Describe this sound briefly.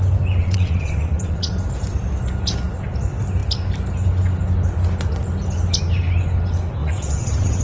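Small wild birds chirping and calling on and off in short, scattered notes over a steady low rumble.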